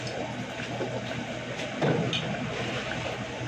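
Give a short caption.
Oil sizzling steadily as breaded saba banana peels deep-fry in a small saucepan.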